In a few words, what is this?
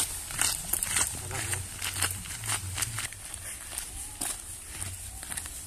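footsteps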